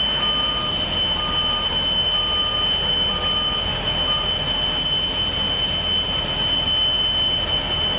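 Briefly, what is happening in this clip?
Steady high-pitched jet whine of aircraft on the flight line.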